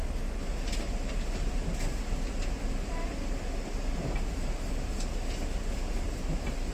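A stationary city bus heard from inside the cabin: its engine keeps up a steady low rumble. Over it run an even rain hiss and a few faint ticks.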